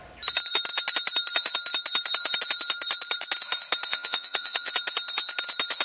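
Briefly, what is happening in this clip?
Insects chirping in quick, faint pulses.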